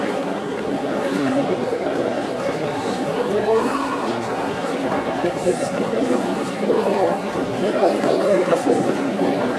Into the commercial street called Meir, on a colorful saturday afternoon, people walking quietly. A piano player, called Toby Jacobs. He's speaking to people while playing !